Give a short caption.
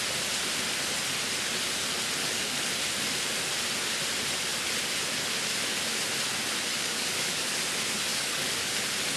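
Small waterfall spilling down a rock face: a steady, even rush of falling water.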